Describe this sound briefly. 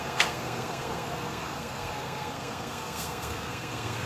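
Electric fan running steadily.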